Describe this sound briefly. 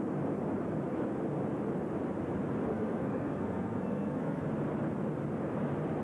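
Four-engined jet airliner's engines running with a loud, steady roar as the aircraft moves along the runway.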